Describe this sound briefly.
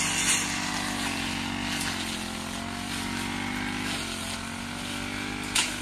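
Four-stroke brush cutter engine running at cutting speed, its pitch rising and falling as the blade works through grass, with two sharp clicks.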